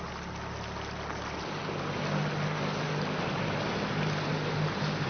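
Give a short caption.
A small motorboat's engine running at a steady note under way, with rushing water and wind on the microphone.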